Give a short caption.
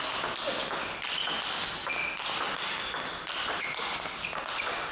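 Table tennis rallies: the ball clicking quickly back and forth off the paddles and the table across several exchanges, with sudden changes between rallies. Voices come in at times.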